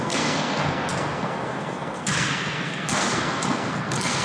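Volleyballs being struck by hand: about four sharp smacks a second or so apart, each ringing on in a long echo of a large sports hall.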